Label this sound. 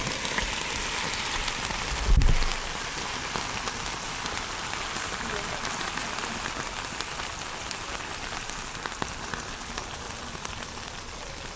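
sizzling food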